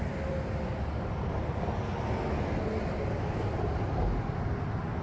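Steady traffic noise from a busy freeway, cars and trucks passing at speed close by.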